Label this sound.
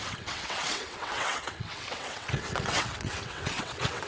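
footsteps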